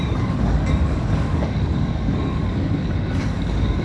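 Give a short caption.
Cincinnati Eastern Railroad EMD GP15-1 locomotive's horn.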